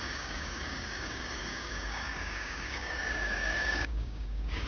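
Grinding machine cutting a groove for a circlip into the outer ring of a steel ball bearing: a steady hissing grind with a faint high whine that grows stronger, then stops abruptly about four seconds in, followed by a brief second burst.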